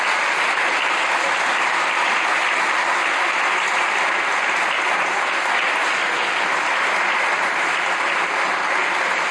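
Steady applause from a group of seated parliamentary deputies clapping, easing slightly near the end.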